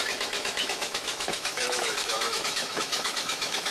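A car engine idling with a fast, even pulse. Faint voices can be heard about halfway through.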